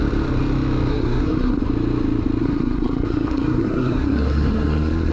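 Motorcycle engine running at a steady cruising speed while being ridden, with a steady low drone and only slight changes in pitch.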